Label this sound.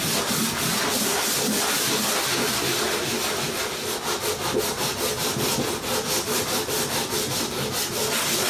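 sandpaper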